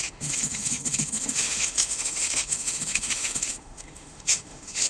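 Wire brush scrubbing weld slag off a welded steel one-way clutch, fast scratchy back-and-forth strokes that stop just under four seconds in. A couple of light taps follow.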